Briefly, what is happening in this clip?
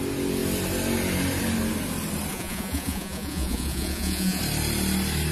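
A vehicle engine running close by, with a low, uneven hum whose pitch drifts up and down.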